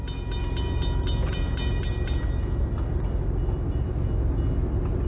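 Railroad crossing bell ringing rapidly, about four strokes a second, while the crossing gates come down; it stops about two and a half seconds in, leaving the low steady rumble of the approaching train.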